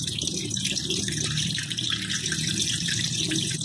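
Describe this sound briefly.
Water pouring steadily and splashing into a partly filled concrete fish pond as it is refilled.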